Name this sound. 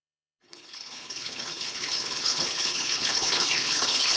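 running water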